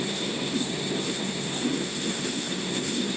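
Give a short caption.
Steady high-pitched hiss at an even level.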